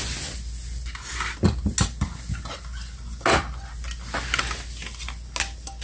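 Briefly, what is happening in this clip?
Handling noise: a brief rustle.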